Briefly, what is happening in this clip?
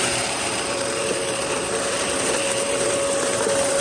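Dyson DC14 bagless upright vacuum cleaner running steadily over carpet: a constant motor whine with a steady mid-pitched tone and the rush of airflow.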